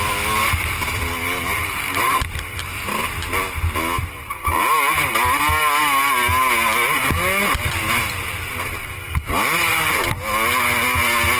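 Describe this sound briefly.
Motocross dirt bike engine, heard from the rider's helmet camera, revving up and falling back again and again as the rider works the throttle and gears around the track, with a few brief cuts in power. Wind noise rumbles on the microphone underneath.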